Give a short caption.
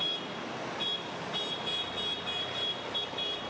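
Farm tractors' diesel engines running as they drive past one after another.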